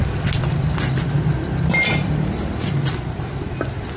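Light metallic clinks and knocks of engine parts being handled, the loudest with a short ring about two seconds in, over a steady low hum.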